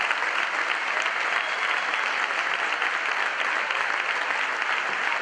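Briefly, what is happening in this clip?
Crowd of spectators applauding steadily, many hands clapping.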